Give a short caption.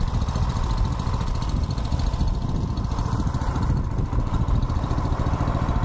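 Small boat's motor running steadily at cruising speed, a loud even drone with no break.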